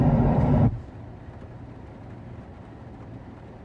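Engine drone from a farming video played back through the truck radio's speakers, loud and steady, cutting off abruptly about a second in. After that only a quiet, steady low hum remains.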